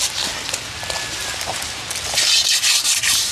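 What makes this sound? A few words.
scraping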